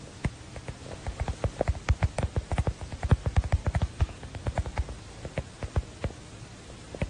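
Fingers tapping on a phone's touchscreen in quick, uneven runs of sharp clicks, several a second, as someone types on it.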